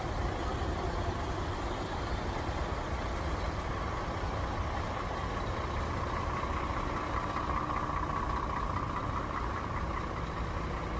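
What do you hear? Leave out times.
Steady low rumble of vehicles running among parked lorries.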